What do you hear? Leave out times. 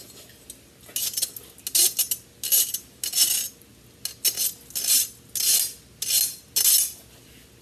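Metal mesh strainer clattering against a stainless steel saucepan as drained macaroni is tipped back into the pot.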